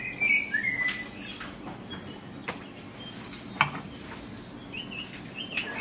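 Birds chirping in short, gliding calls, about half a second in and again near the end, with a few sharp clicks and knocks between them.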